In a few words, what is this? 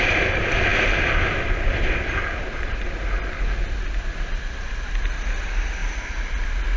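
wind noise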